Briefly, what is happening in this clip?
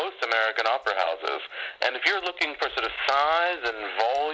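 Speech only: a person talking steadily, the voice thin and narrow like speech over a phone line.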